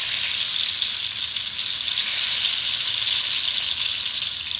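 Rain stick made from a dried cactus skeleton, held upright so its filling of small beads or beans trickles down past the thorns pushed inside it: a steady, even hiss like falling rain.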